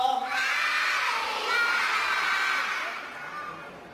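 A crowd of children shouting out together in answer to the singer, a loud massed cry of high voices that fades away near the end.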